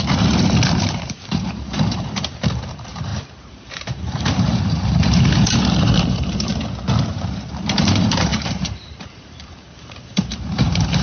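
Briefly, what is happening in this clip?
Quad roller skate wheels rolling over rough exposed-aggregate concrete: a low rumble that swells and fades again and again as the skater passes, with a few sharp clacks.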